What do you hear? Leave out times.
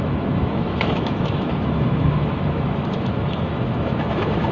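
Domestic pigeons cooing over a steady low hum, with a run of four short coos in a row and a couple more later.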